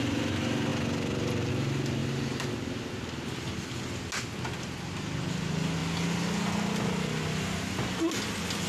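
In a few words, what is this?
vehicle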